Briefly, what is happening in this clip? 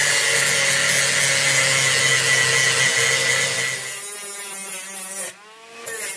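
Electric angle grinder spinning up and grinding a steel bar clamped in a vise, a steady high whine with the hiss of the disc on metal.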